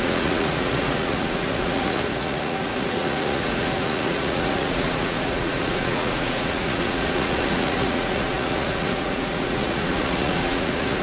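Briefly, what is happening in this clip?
HONOR Seiki VL-66A vertical turning lathe turning a brake drum: a steady machining noise carrying a constant tone.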